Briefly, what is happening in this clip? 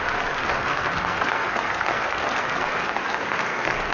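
Audience applauding steadily.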